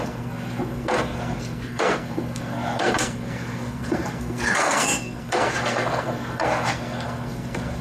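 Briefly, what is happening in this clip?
Metal spoon knocking and scraping against a metal roasting pan while scooping vegetables out of the poaching liquid.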